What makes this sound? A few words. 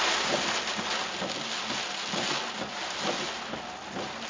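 rain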